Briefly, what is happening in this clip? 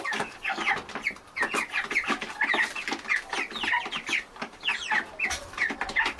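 A flock of young chickens and a chick calling without a break: many short, falling chirps overlapping one another.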